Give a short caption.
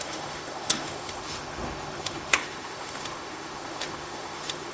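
Blue crabs pot-frying with a steady sizzle as they are stirred in a metal pot, the spoon clicking against the shells and the pot.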